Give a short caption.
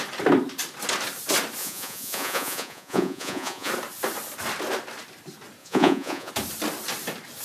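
Paintbrush strokes swishing and scraping across paper on a wall, with irregular knocks and a few short squeaks.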